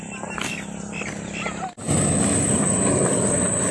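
Outdoor rural ambience: for the first two seconds it is quiet, with a few short, faint chirps. Then it switches abruptly to a louder, steady background, with a continuous high-pitched insect drone over it.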